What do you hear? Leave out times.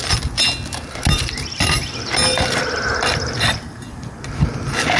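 Flat metal pry bar scraping and sliding under asphalt shingles as they are pried up.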